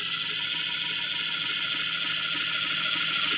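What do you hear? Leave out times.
Handmade RC truck's motor and gearbox whining steadily as it crawls along in first gear, a high whine made of several steady tones.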